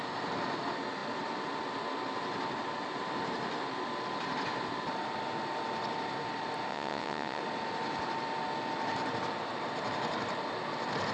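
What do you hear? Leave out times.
Milling machine cutting the spiral teeth of a metal bevel gear, running continuously with a steady whine over a dense machining noise.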